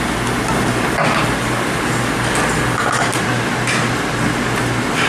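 A few faint clicks from a laptop being operated, with a small cluster of quick ticks about three seconds in, over a low steady hum.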